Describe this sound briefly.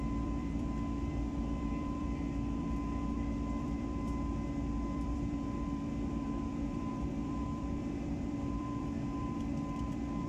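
Jet airliner cabin noise during the climb: the steady drone of the engines and airflow, a low rumble with a constant hum and a fainter high steady tone, unchanging throughout.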